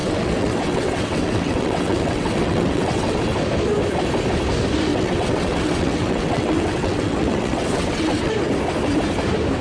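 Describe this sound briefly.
Freight train of boxcars and tank cars rolling past close by: a steady rumble and clatter of steel wheels on the rails, with irregular clicks as the cars pass.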